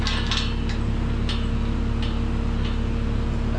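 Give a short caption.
Skid loader engine running steadily.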